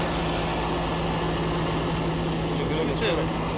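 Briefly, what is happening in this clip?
Fire engine running steadily, a constant low hum over broad noise, with indistinct voices around it.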